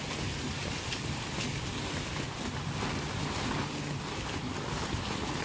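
Wind buffeting the microphone on a sailboat's foredeck, a steady low rumble, with water rushing along the hull.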